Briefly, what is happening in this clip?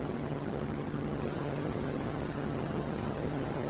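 Creek water rushing, a steady, even noise without breaks.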